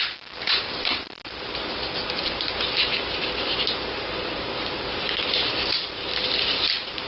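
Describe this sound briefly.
Paper rustling and crinkling as a folded, pre-taped paper strip is pressed down along a paper wing's leading edge.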